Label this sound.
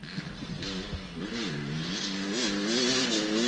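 dirt bike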